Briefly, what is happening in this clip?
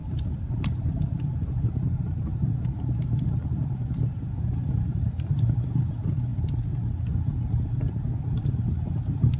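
Wood logs burning in a fireplace, crackling with scattered small pops over a steady low rumble.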